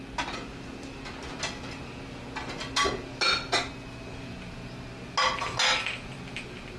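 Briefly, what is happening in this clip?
Dishes clinking as a plate is taken out and handled: a few light clinks.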